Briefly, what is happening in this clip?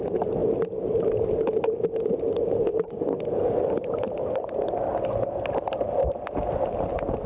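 Underwater sound picked up by a camera in a waterproof housing while filming a coral reef: a steady, muffled water rush with faint scattered crackling clicks.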